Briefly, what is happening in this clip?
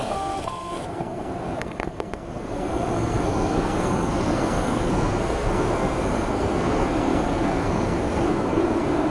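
MTR Kwun Tong Line C-Train leaving the station.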